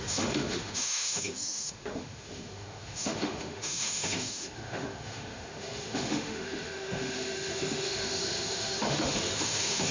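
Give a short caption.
Rotary packing machine running, with mechanical clacking and knocking over a steady hum.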